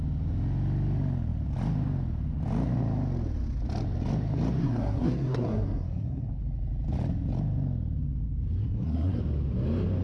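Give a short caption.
Harley-Davidson motorcycle's V-twin engine running on the road, with wind rushing over the microphone.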